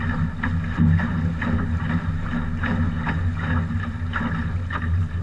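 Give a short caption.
Water rushing and splashing along the hull of a sailing trimaran, heard close to the water, with wind on the microphone.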